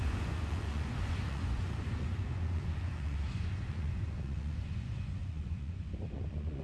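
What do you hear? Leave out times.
Fokker 70 jetliner's two tail-mounted Rolls-Royce Tay turbofans at takeoff power as the jet rolls away down the runway: a loud, steady roar with a thin, high whine that rises slightly.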